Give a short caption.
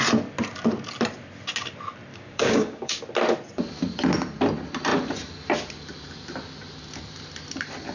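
Irregular clicks, taps and scrapes of metal parts and hand tools being handled as a small refrigerator and its compressor are taken apart by hand.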